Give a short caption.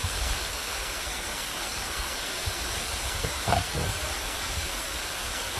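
Waterfall rushing: a steady, even hiss of falling water.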